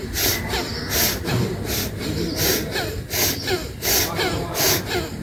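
A woman's rapid, forceful breathing during a yoga breathing exercise, breathing in as the arms go up and out as they come down with a jerk. Each breath is a short sharp hiss, in a steady rhythm of about one and a half breaths a second.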